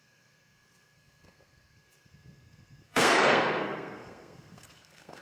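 A single gunshot about three seconds in, sudden and loud, then ringing out and fading over about a second and a half.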